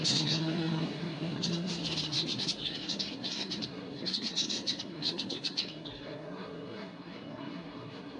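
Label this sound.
budgie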